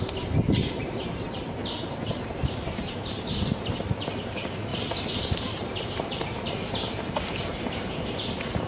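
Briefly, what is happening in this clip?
Small birds chirping over and over in short runs of high chirps.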